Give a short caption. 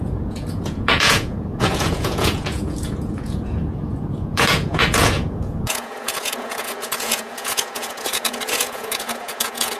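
Small objects being handled.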